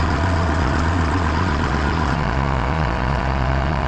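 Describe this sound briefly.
John Deere 7405 tractor's diesel engine being started with the key: a short beep.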